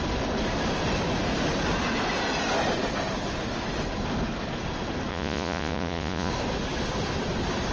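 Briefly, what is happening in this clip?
Coal train passing at close range.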